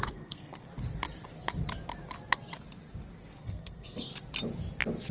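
Irregular small metallic clicks and taps as a screwdriver works on the screws of a Milwaukee Hackzall's rusty aluminium gear housing and its metal parts are handled.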